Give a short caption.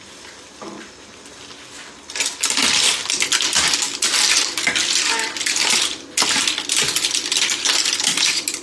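A metal ladle stirring and scooping mussels and clams in a stainless steel pan, with shells clattering against each other and the pan.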